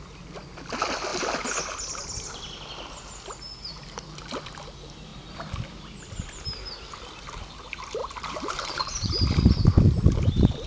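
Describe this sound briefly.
Spawning carp splashing at the pond's surface.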